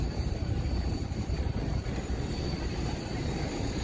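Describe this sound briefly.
Steady rushing hum of ventilation inside an Airbus A320 cabin, with a faint high whine, while the aircraft stands with its engines not yet started.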